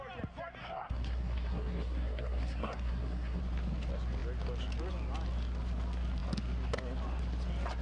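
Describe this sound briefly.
Scattered voices on an outdoor practice field.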